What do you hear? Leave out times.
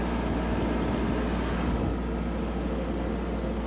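Tractor engine running steadily as the tractor drives along a paved road.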